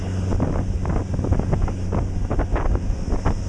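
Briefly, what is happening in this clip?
Speedboat running at speed: a steady low engine drone under heavy, gusty wind buffeting on the microphone, with rushing water.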